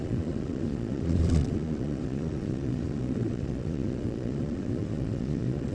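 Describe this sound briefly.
Steady road and engine noise heard inside a moving car's cabin.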